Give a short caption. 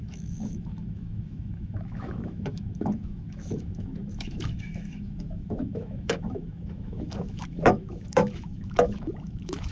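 Scattered sharp knocks, clicks and taps of fishing gear and a fish being handled on the deck of a small boat.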